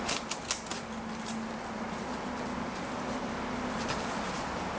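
Scissors snipping and hands handling a cardboard parcel box: a few short, sharp clicks and rustles, several in the first second and one about four seconds in, over a steady background hum with a low drone.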